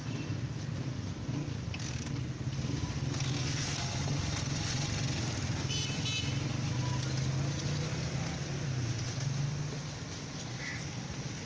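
A motor vehicle engine running steadily, a little louder in the middle and easing off near the end.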